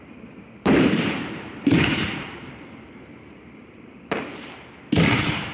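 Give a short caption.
Aerial fireworks shells bursting in a loud, steady barrage.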